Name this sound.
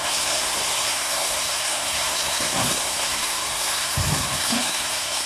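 deep frying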